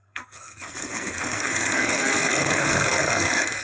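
Sewing machine stitching a folded strip of black cloth. A click comes about half a second in, then the machine speeds up to a steady run and stops abruptly near the end.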